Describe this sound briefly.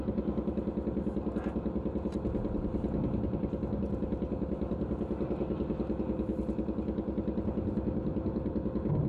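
An engine idling steadily, with an even, rapid pulse and no change in speed.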